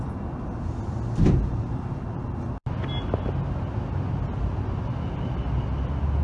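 Distant fireworks show heard from far off: a steady low rumble with one muffled boom about a second in. The sound drops out for an instant near the middle.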